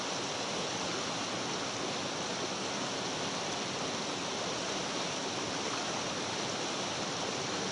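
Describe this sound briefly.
Shallow mountain stream flowing over rocks: a steady, even rush of water.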